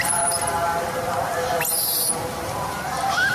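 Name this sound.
baby monkey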